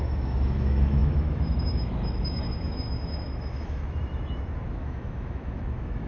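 Street traffic noise: a steady low vehicle rumble with road noise, a little louder about half a second in.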